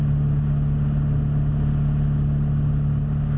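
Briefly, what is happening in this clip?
Small aircraft's engine droning steadily in flight, a constant low hum with wind noise, heard through a GoPro mounted on the aircraft.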